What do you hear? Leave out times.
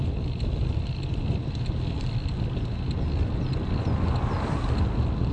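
Wind buffeting a bike-mounted camera's microphone: a loud, steady low rumble.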